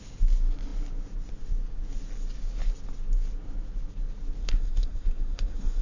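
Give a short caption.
Yarn rustling and a crochet hook ticking lightly as a stitch is worked by hand.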